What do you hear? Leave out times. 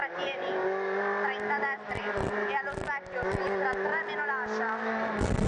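Renault Clio Williams rally car's 2.0-litre four-cylinder engine heard from inside the cabin under hard driving, climbing in pitch in long rising sweeps as it pulls through the gears.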